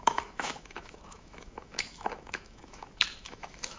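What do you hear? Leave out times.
Close-miked, sticky chewing and mouth sounds of someone eating wet edible clay paste (Tavrida clay), with irregular sharp clicks throughout and a few louder ones.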